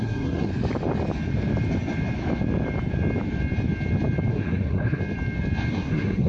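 Broad gauge freight train rumbling steadily as it moves away down the line, with a steady high whine in two pitches that stops near the end.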